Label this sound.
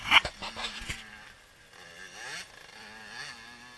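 motorcycle engine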